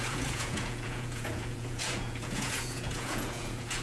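Classroom room noise as papers are passed in: scattered paper rustles and small knocks, the sharpest about two seconds in, over a steady low electrical hum.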